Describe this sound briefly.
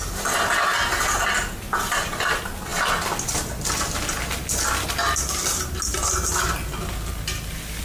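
Peeled garlic cloves poured out of a perforated stainless steel colander, rattling against the metal and clattering onto a paper-towel-covered countertop.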